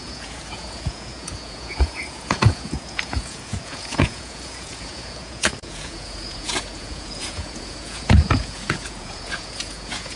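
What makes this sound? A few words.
mortar plastering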